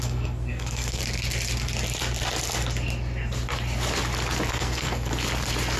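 Cellophane and plastic wrapping crinkling and rustling as a wrapped lollipop and the bag's contents are handled, with scattered light clicks and one sharper click about two thirds of the way through.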